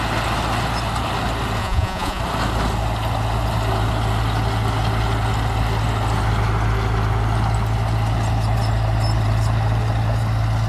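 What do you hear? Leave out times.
Heavy diesel engine of earthmoving machinery running steadily with a low hum.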